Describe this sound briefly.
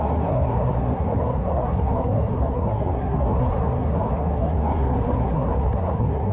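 Steady running noise heard inside a British Rail Class 365 electric multiple unit on the move: an even, low rumble of wheels on the track without pause.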